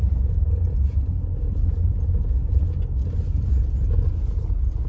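Low, steady rumble heard inside a vehicle's cabin as it drives along a gravel dirt road: tyre and road noise with the engine running underneath.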